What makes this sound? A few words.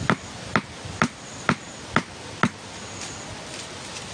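wooden stake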